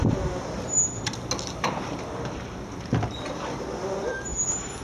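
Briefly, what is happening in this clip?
Scattered knocks and clanks.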